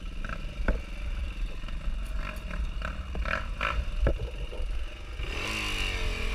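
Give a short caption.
Kawasaki dirt bike engine on a steep, rocky trail climb, revving up and down with the throttle.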